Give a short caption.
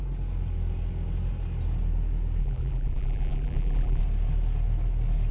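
Toyota Hilux engine working hard in low range, driving the truck through soft, wet beach sand, heard from inside the cab.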